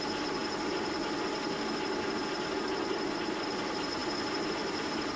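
A vintage Brown & Sharpe No. 2 horizontal milling machine spins a Criterion boring head with a carbide boring bar at 700 RPM, boring a hole in an old hard cast crank lever. Steady machine and cutting noise with a constant high whine.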